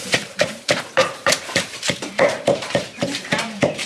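Pestle pounding a spice paste of shallots and garlic in a mortar, steady knocks about three to four times a second, working the paste until it is fine.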